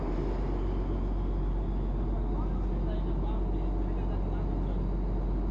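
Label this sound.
boat engine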